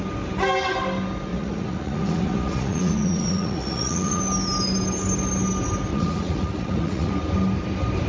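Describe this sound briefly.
Electric suburban train at a station platform.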